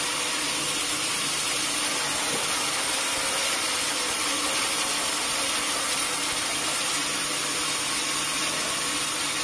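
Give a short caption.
Band sawmill running, its blade sawing lengthwise through a teak log in a steady, unbroken noise with a constant low hum underneath.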